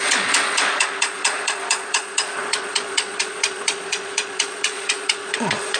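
Rapid, even hammer taps on a steel punch, about four or five ringing metallic strikes a second, driving an upper main bearing shell around the crankshaft journal into the block of a Toyota 5S-FE four-cylinder engine.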